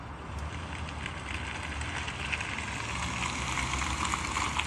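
Outdoor background noise: a low wind rumble on the microphone with a steady hiss that grows slowly louder.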